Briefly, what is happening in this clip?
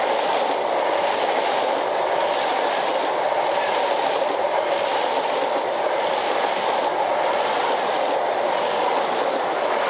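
East Coast express trains passing through a station at speed. First an electric train runs away with a steady hum and tones gliding up and down.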